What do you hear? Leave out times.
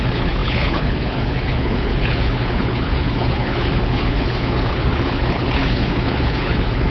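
Room tone of a large hall: a steady low hum with faint, scattered soft scuffs and rustles.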